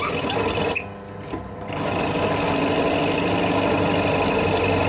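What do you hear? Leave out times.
Pillar drill's boring bit cutting into a galvanised steel scaffold pole, the cutter squealing against the metal over the hum of the drill.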